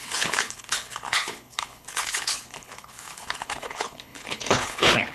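A paper-wrapped pack of AA batteries being torn open by hand, its packaging crinkling and crackling unevenly, with a louder crackle near the end.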